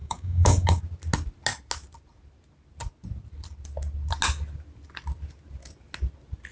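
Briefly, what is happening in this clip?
White glue slime being kneaded, squeezed and stretched by hand with lotion worked into it, giving irregular sticky pops, snaps and crackles. The slime is still a little sticky.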